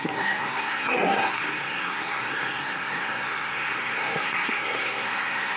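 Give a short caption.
Electric drive of a model gondola lift whirring steadily as its cabins run along the cable.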